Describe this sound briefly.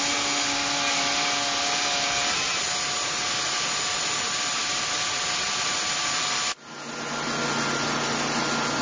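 Portable band sawmill running and sawing through a log: a steady blade hiss over a constant engine hum.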